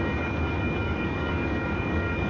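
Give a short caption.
Freight train of intermodal well cars rolling steadily past at a grade crossing, a continuous rumble of wheels on rail. Several steady high-pitched tones ring over it.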